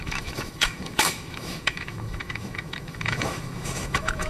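Two sharp airsoft gun shots, cracking about half a second apart, then faint rustling of clothing against the phone.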